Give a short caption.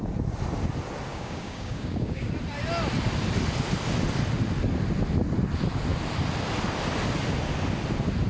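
Surf washing onto a sandy beach, with wind buffeting the microphone throughout.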